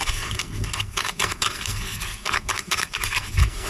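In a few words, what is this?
PVA bag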